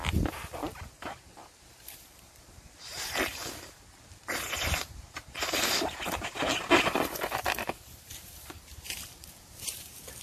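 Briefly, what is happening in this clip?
Breaths blown hard into a large water-filled balloon: a few long blows with pauses between them.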